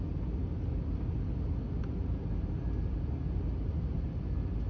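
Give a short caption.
Steady low rumble inside the cabin of an Airbus A321 airliner.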